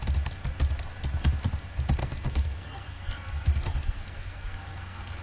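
Typing on a computer keyboard: a quick run of keystrokes that thins out to a few scattered taps after about three and a half seconds.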